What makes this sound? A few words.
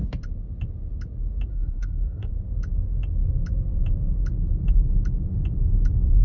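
turn signal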